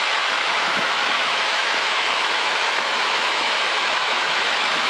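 Steady cabin noise of a single-engine Grumman light airplane in flight: the piston engine, propeller and rushing air blend into one even, unchanging roar, heard from inside the cockpit.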